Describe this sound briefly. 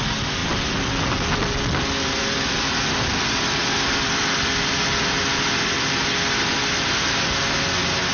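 Concrete-pouring machinery running steadily: the small petrol engine of a flexible-shaft concrete vibrator and a concrete pump truck.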